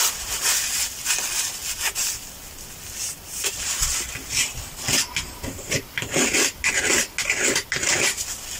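Metal palette knife scraping across thick acrylic paint in a run of short, faint, scratchy strokes, busiest in the second half, along with the rustle of a paper towel as the knife is wiped.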